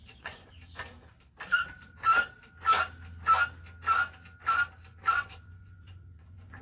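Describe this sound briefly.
Hydraulic floor jack pumped by its long handle, lifting the front of a car: a series of metallic clicks and clanks.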